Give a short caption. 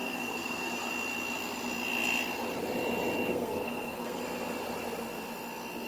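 Kool King window air conditioner running out of its case, its fan blowing and its compressor running, with a steady high whine over the noise of the air.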